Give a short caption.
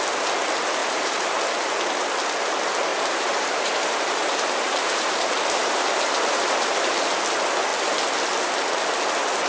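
Heavy rain falling in a steady, even hiss of countless drops, with no thunder.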